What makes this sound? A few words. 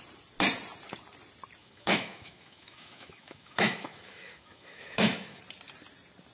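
machete chopping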